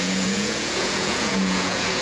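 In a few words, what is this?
car engine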